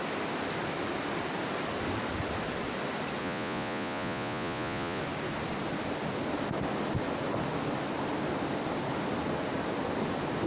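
River water rushing steadily over rocks in a gorge, a continuous even rushing. A few brief knocks sound over it about two-thirds through and again near the end.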